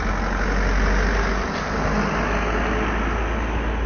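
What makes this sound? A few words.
truck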